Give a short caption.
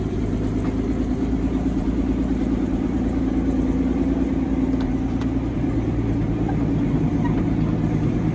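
A Panther Ausf A tank's Maybach HL230 V12 petrol engine idling steadily.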